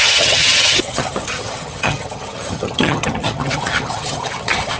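Dry ice gripped in metal pliers and dropped into a glass of water, which bubbles and fogs, with scattered clicks and knocks. A loud hiss opens the stretch and cuts off suddenly about a second in.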